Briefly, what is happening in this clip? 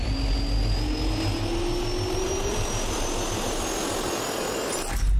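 Jet engine spooling up: a rising whine over a steady rush.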